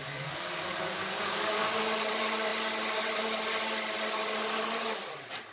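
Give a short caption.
Hubsan H501S quadcopter's brushless motors and propellers spinning on the ground: a whirring whine with propeller hiss.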